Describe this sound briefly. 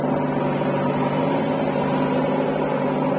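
JCB 3DX backhoe loader's diesel engine running steadily while the backhoe digs and dumps soil, with an even, unchanging drone.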